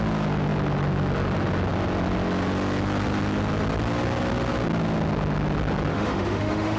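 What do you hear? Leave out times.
Supermoto motorcycle engine heard from on board, its pitch repeatedly climbing under acceleration and dropping back off the throttle into corners, under constant wind rush on the microphone.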